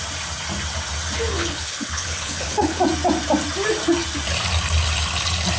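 Tap water running into a bath where a dog is being washed, the rush growing louder a little past halfway. Around the middle a dog gives a run of short, high, falling whimpers.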